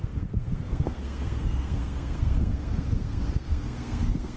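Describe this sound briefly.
Cars passing close by on a street, their engine and tyre noise mixed with wind buffeting the microphone.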